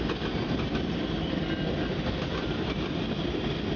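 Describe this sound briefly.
Cars of a CSX mixed freight train, empty centerbeam flatcars and boxcars among them, rolling past: a steady, unbroken noise of steel wheels running over the rails, with no engine or horn heard.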